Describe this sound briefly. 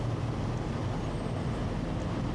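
Class 17 Clayton diesel locomotive running with a steady low engine note as it moves slowly away along the platform.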